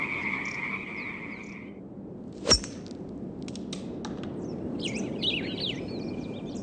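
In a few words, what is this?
frog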